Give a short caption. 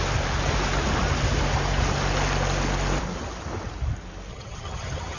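Small waves breaking and washing up a sandy shore, a steady rush of surf.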